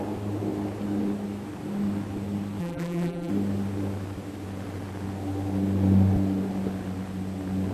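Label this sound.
motor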